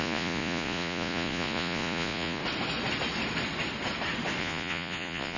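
Diesel-hauled freight train of tank wagons rolling past, the wheels clattering over rail joints and points with a steady rumble, fading away near the end.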